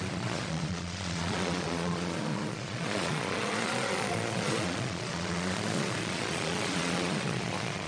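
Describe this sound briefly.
Many demolition derby cars' engines running at once, loud and continuous, with pitches rising and falling as drivers rev them.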